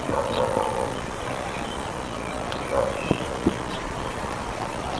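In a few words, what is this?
animal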